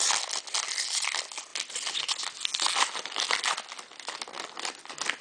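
Foil wrapper of a 2010 Bowman Chrome baseball card pack crinkling as it is torn open by hand, a dense crackle that eases off near the end.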